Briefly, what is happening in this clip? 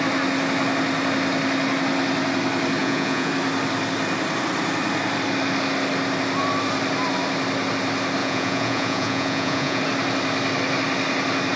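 Steady drone of an idling vehicle engine with a constant low hum.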